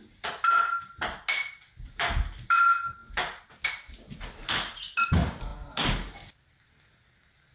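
A ping-pong ball hit back and forth with frying pans, bouncing on a hard countertop: a quick, irregular run of sharp clacks and pings, some ringing briefly. It goes near silent about six and a half seconds in.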